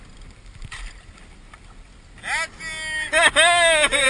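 Wind and water noise on the kayak-mounted camera, then from about two and a half seconds in a person shouting loudly in long calls that slide up and down in pitch.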